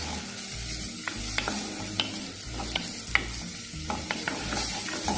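Chopped onions sizzling in oil in a clay pot, stirred with a wooden spoon: a steady high sizzle with scattered sharp clicks of the spoon against the pot. The onions are softening and turning translucent.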